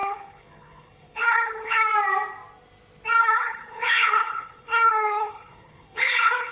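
Female cat in heat calling for a tom: a run of short, loud meows, about one a second, each dipping slightly in pitch.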